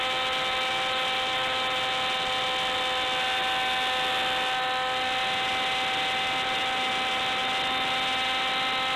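RC model jet's motor heard from a camera mounted on the plane, holding a steady whine at one pitch, with wind rushing over the airframe.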